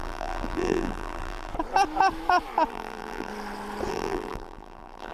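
Small electric motor of a radio-controlled fishing boat running with a steady whine. It drops to a lower pitch about three seconds in and stops abruptly near the end, over water splashing and low wind rumble. A brief voice sounds about two seconds in.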